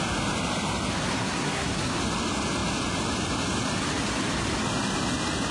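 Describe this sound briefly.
Steady rushing roar of a fast, muddy flash-flood torrent.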